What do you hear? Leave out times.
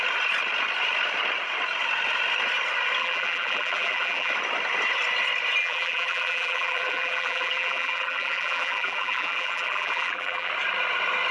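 Komatsu bulldozer at work, its running gear and steel crawler tracks clattering and rattling steadily.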